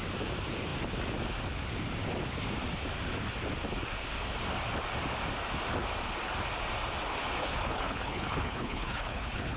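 Small sea waves breaking and washing up onto a sandy shore, with wind blowing on the microphone.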